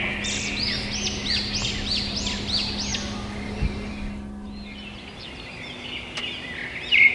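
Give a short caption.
Small birds chirping in repeated bursts of quick, high chirps, over a low steady hum.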